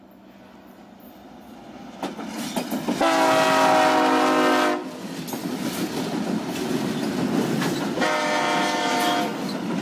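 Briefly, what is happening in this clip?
A CN freight train led by five diesel locomotives (SD70M-2s and ES44DCs) approaching and passing.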